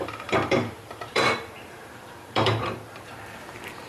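A few light clinks and knocks of kitchen utensils against an aluminium pressure cooker and containers. The sharpest clink comes about one and a half seconds in and another knock about a second later, with quiet between them.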